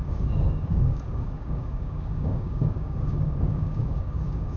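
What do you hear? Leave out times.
SEPTA Regional Rail passenger car running, heard from inside the car: a steady low rumble with a constant hum on top and a few knocks from the running gear.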